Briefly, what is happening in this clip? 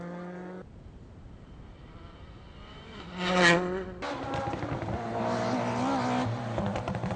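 Rally cars' engines revving hard as they pass, the pitch climbing and dropping repeatedly with gear changes and lifts off the throttle.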